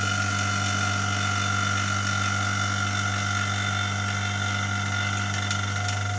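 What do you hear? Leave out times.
Electric rotary vane vacuum pump running steadily with a loud low hum after being switched on, pumping down the fusor's glass vacuum chamber.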